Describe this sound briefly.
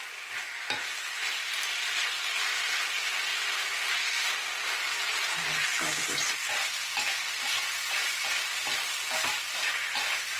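Tuna kimchi fried rice sizzling in a heated frying pan as it is stir-fried with chopsticks and a spoon: a steady frying hiss with frequent clicks and scrapes of the utensils against the pan.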